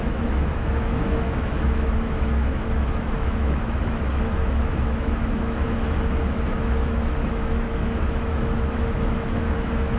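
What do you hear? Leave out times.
Yurikamome rubber-tyred automated guideway train running at speed, heard inside the front of the car.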